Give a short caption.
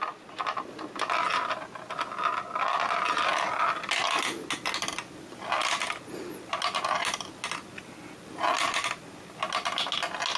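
Small plastic ball rolling and clattering through a hand-tilted LEGO Magic Maze, with irregular clicks and short rattles as it knocks against the brick walls and obstacles.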